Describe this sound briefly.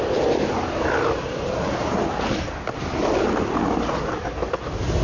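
Skateboard wheels rolling on a concrete bowl, a rushing rumble that swells and fades as the skater carves up and down the walls.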